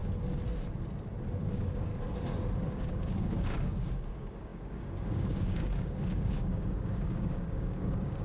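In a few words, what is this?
car interior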